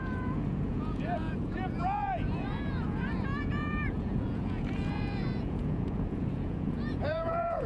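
Scattered shouts and calls from voices around a football field during a play, over a steady rumble of wind on the microphone. The shouting grows louder near the end.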